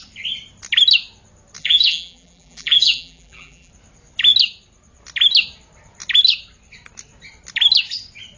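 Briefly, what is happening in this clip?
A caged prenjak klawu singing loudly and without pause.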